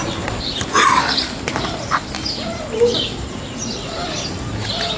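A steel ladle clinks sharply against a steel plate at the start, followed by a scrape and a few softer knocks as food is served. Faint bird chirps sound in the background.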